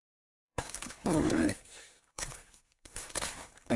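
Cardboard packing from a chair box being handled, with rustling and scraping that starts about half a second in and comes in a few bursts. A short vocal sound from the person handling it comes about a second in.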